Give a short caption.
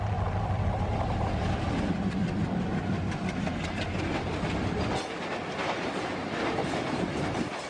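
Twin ALCO diesel locomotives, a WDM-3A and a WDM-3D, approaching and passing at the head of a loaded RO-RO truck-carrying freight train.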